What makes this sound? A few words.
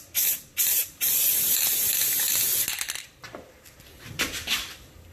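spray paint can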